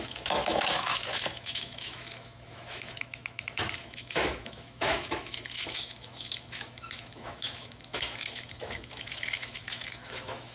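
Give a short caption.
Keys and a metal split ring clinking and jangling against a Toyota Camry key fob's plastic case as the ring is worked off the fob, with small irregular clicks and clatters in clusters.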